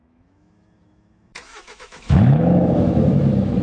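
A car engine starting: a brief run of starter cranking about one and a half seconds in, then the engine catches with a loud rising rev and settles into a steady run.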